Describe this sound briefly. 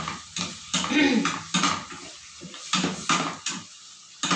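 A slotted spatula clacking and scraping against a frying pan as shrimp and onions are stirred, in repeated irregular strikes.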